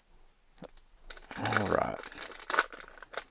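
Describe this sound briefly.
Foil wrapper of a trading card pack being torn open and crinkled by hand, in several separate bursts of crackling rustle.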